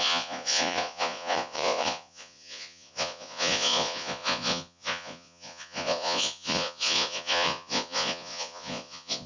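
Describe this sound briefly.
Plastic packaging crinkling and being snipped with scissors, in irregular bursts of rustling and clicks with short pauses.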